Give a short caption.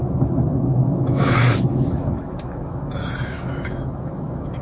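Steady engine hum and road noise heard from inside a moving car's cabin.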